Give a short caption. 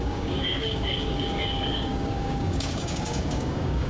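Tram running along street track, heard from on board: a steady low rumble of wheels on the rails with a faint steady whine, broken several times by short bursts of rattling.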